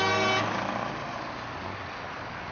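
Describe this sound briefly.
Truck horns sounding: a few short toots.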